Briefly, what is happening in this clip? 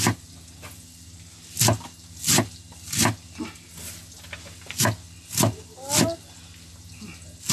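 Knife chopping on a cutting board: sharp knocks in three groups of three strokes.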